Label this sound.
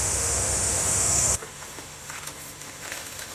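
power drill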